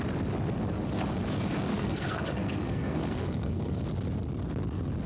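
Helicopter hovering close by: its steady rotor and engine noise, mixed with wind buffeting the microphone.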